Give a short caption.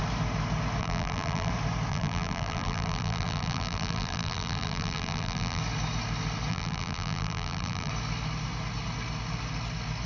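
Farm tractors' diesel engines running steadily under load while driving rotavators through the soil, a continuous low drone.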